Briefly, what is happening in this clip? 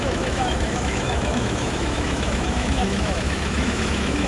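Steady noise of busy road traffic: car and bus engines running close by, with voices mixed in.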